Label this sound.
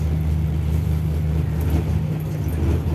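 bus engine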